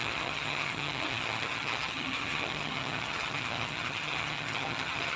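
Steady rain falling, an even hiss, with a faint low hum coming and going underneath.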